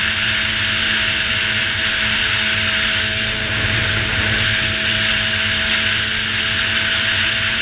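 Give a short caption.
Suzuki GSX-R 600 sportbike's inline-four engine running at a steady highway cruise, under a steady rush of wind on the microphone.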